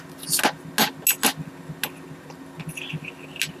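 Silver coins and bars clinking and tapping on a wooden tabletop as they are picked up and moved by hand: one sharp click at the start, then a handful of lighter clinks, with one more near the end.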